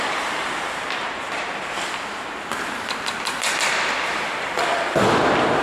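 Ice hockey play in an ice rink: sharp clacks of sticks on the puck and skate scrapes over a steady hall ambience, a quick cluster of clicks about two and a half to three and a half seconds in and a louder thud about five seconds in.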